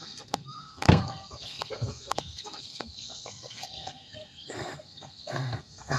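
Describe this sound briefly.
Chickens clucking, with sharp metallic clicks and knocks of hand tools as the lower suspension arm's bolts are worked on.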